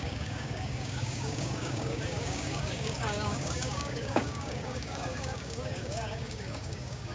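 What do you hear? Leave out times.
Busy street-food stall ambience: overlapping crowd chatter over a steady low hum.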